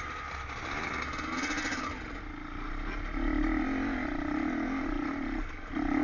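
Two-stroke dirt bike engine heard from on the bike, running at high revs; its note settles into a steady pitch about halfway in, breaks off briefly about five and a half seconds in, then picks up again.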